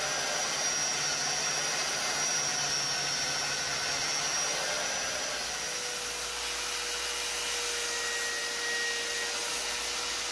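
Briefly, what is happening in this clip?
Belt grinder running with wooden knife-handle scales pressed against its abrasive belt: a steady, loud sanding rush over the motor's low hum.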